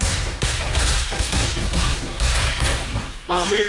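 Several rubber balls being tossed, caught and bounced by a group of children on judo mats: a quick, irregular run of dull thuds and slaps, about three a second.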